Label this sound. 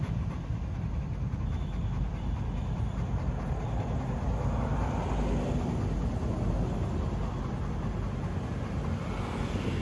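traffic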